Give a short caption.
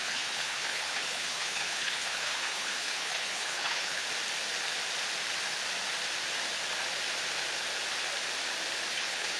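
Ornamental fountain jets falling into a pond: a steady rushing splash of water that does not change.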